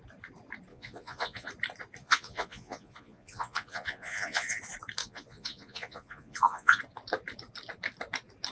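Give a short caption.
Close-miked chewing and wet mouth sounds from eating spicy sauced seafood: a dense, irregular run of sticky clicks and squelches.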